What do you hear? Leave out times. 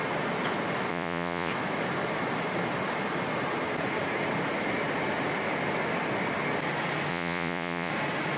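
Steady rush of engine and airflow noise inside the cabin of a Boeing 777-300ER airliner descending to land.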